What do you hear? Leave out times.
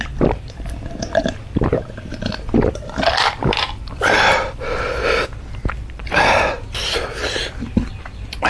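A person eating chicken curry and puri by hand, close to the microphone: steady chewing and biting with loud crunches at several points.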